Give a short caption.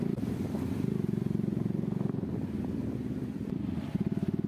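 Motorcycle engine running steadily under way, heard from the rider's seat.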